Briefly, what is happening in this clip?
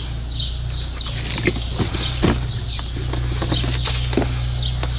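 Clear plastic wrapping crinkling and rustling, with irregular clicks and knocks as a plastic battery sprayer and its charger and cable are handled, over a low steady hum.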